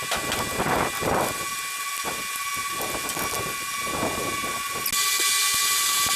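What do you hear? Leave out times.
Several knocks and clanks.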